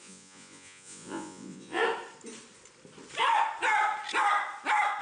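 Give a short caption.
Small dog barking in short, high yaps.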